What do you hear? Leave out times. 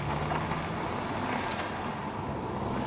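Turbocharged car engine heard from inside the cabin, running under acceleration, its sound building steadily louder.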